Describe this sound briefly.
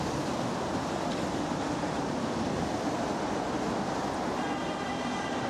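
Steady street traffic noise, a dense rumble of passing vehicles.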